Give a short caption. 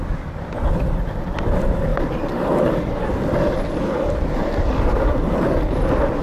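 Longboard wheels rolling over asphalt.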